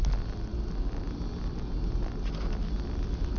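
Steady low rumble of a car's engine and tyres on the road, heard from inside the cabin while driving, with a faint click shortly after the start.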